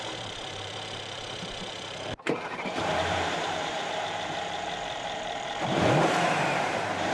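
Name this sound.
car engine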